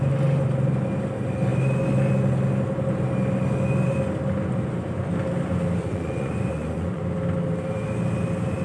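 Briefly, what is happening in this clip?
Bus engine heard from inside the passenger cabin while under way.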